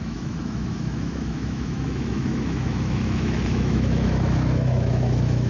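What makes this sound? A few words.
vehicle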